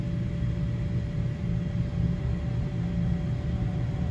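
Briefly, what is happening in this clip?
Steady low rumble of an underground subway station.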